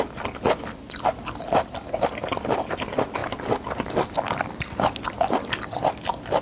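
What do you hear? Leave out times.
Close-miked eating of pepper japchae and steamed flower buns: chewing and biting with many quick wet clicks and smacks.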